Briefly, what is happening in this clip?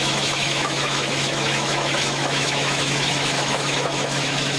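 Twin-Maybach-engined diesel-hydraulic locomotive running under power with a steady engine drone, under heavy rushing air and wheel noise heard from an open window on the moving train.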